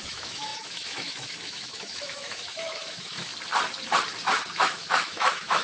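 Potato chips sizzling in hot oil in a frying pan, a steady hiss. From about three and a half seconds in, a quick run of sharp utensil strokes, about three a second.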